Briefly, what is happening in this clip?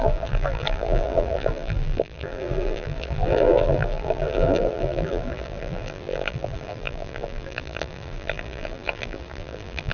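Muffled underwater noise heard by a submerged camera.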